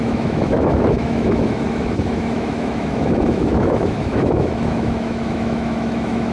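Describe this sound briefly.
Heil rear-end-loader refuse body running its hydraulic packing cycle on the idling Scania truck: a steady hum with metallic clanks and knocks as the sweep and slide plates move through the hopper.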